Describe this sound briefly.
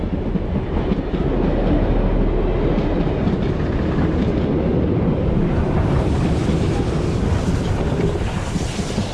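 Heritage train hauled by a diesel locomotive passing close by, with a steady run of wheels clicking over the rail joints.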